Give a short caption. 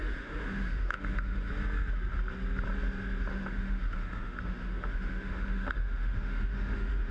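Yamaha snowmobile engine running under the rider at trail speed.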